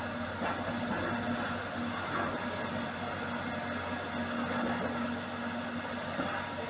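Long-reach demolition excavator running steadily at a building, with a few scattered cracks and knocks of concrete breaking and rubble falling, over a steady hiss.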